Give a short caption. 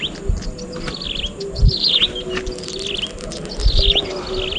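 A bird calling over and over in short falling chirps, many of them in pairs, with a faint steady hum underneath. A few dull low thumps break in.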